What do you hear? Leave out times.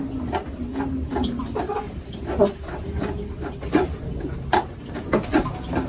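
Boris Brown hen in a nest box making soft, drawn-out low crooning calls that rise and fall, with scattered faint clicks.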